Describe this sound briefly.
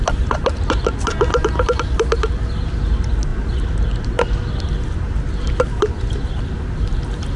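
A cat chewing food.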